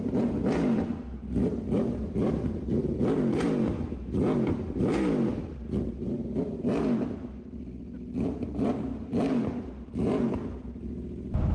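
Aprilia RSV4's V4 engine on an SC Project carbon exhaust, revved in a long run of quick throttle blips, each rising and falling, with idle between. The bike has just been put back together after a long repair and is being run up.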